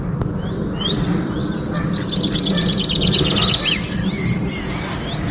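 Small birds chirping, with a fast trill lasting a second or two in the middle, over a steady low rumble.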